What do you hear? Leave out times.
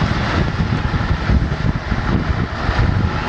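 Open-top bus driving.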